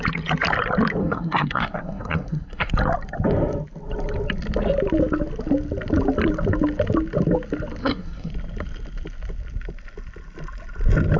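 Underwater sound around a spearfishing diver: gurgling bubbles with many short clicks and knocks, and one louder thump a couple of seconds before the end.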